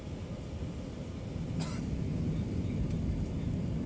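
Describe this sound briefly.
Steady low rumble of engines and airflow inside the cabin of an Airbus A380-861 on descent.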